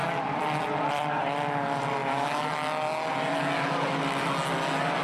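A pack of four-cylinder stock-style race cars running together through a turn, their engines making many overlapping notes that rise and fall as drivers get on and off the throttle.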